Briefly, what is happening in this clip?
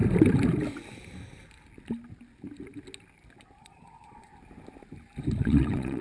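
Underwater.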